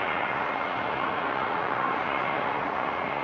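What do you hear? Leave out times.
Diesel locomotives of a BNSF freight train running past at a distance: a steady roar that slowly grows louder.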